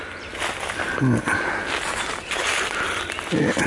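Footsteps rustling through dry leaf litter, with a short laugh just over a second in and a spoken "yeah" near the end.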